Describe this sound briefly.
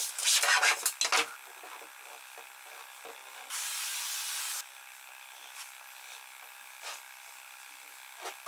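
Wooden sled parts and a square being handled on a workbench, with scattered knocks and rubs.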